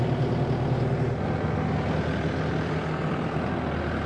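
Kubota M5-091 tractor's diesel engine idling steadily, an even low hum.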